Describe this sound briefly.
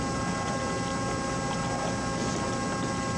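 Acasi Trucap-Waterfall inline spindle capping machine running: a steady mechanical whir with several constant whining tones from its motors and belts, and a few light clicks along the way.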